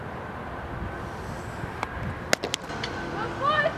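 Steady outdoor field noise, with a few sharp clicks about two and a half seconds in and high rising-and-falling calls starting near the end.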